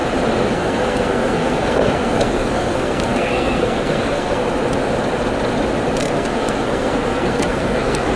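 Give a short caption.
Steady road and engine noise of a moving car heard from inside the cabin.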